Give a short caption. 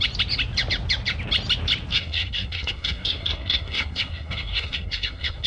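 Wing whistle of a flying common goldeneye: its flight feathers make a rapid, rhythmic whistling pulse with every wingbeat, a mechanical sound, not a call, and the typical sign of a goldeneye passing overhead. A low rumble lies underneath.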